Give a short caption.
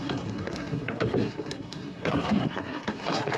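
A hauled collapsible mesh crab pot being handled over a small boat: a run of irregular clicks, knocks and rattles from its hoop frame and contents, over a steady noisy background.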